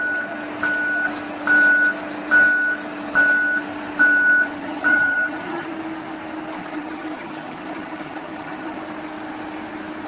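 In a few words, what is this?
excavator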